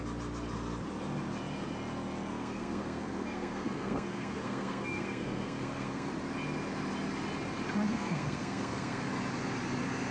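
Car audio system in a Dodge Durango playing loud bass, heard from outside the closed truck: a steady low drone with a deeper bass note for about a second near the start.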